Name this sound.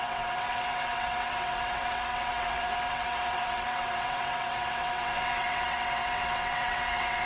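blender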